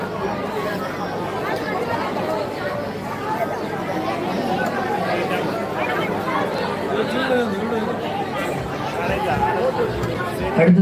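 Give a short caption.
Crowd chatter: many voices talking at once, at a steady level, with no single voice standing out.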